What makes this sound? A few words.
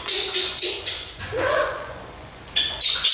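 monkey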